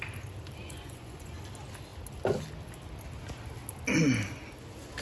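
Chef's knife slicing through smoked short ribs and knocking on a bamboo cutting board, with one sharp knock about two seconds in, over a steady low hum. A man briefly clears his throat about three and a half seconds in.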